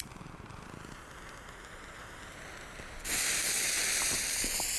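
Two sharp clicks near the start, then a low rumble. About three seconds in, the lit fuse of a cone firework fountain starts to hiss loudly as it sparks.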